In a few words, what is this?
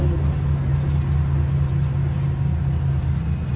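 bus engine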